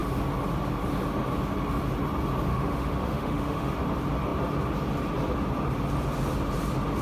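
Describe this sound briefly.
Interior running noise of a C751B MRT train: a steady rumble from wheels and track with an electric traction motor whine.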